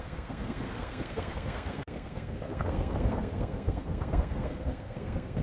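Wind buffeting the microphone aboard a sailing catamaran under way, with sea and water noise beneath it; the low rumble gusts louder in the second half. There is a momentary break about one and a half seconds in.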